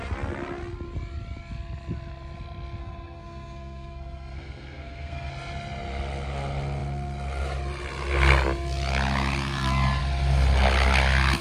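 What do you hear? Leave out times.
Electric RC helicopter (SAB Goblin 700 with a Pyro 800 motor on 12S) flying 3D aerobatics.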